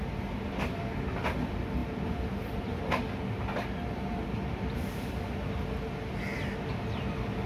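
Mumbai Rajdhani Express passenger coach rolling along the track as the train gathers speed out of the station: a steady rumble of wheels on rail, with a few sharp clicks as the wheels pass over track joints.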